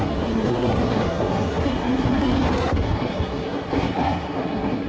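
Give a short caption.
JR West 113 series 2000 electric train pulling away, its wheels clattering over the rail joints under a low hum.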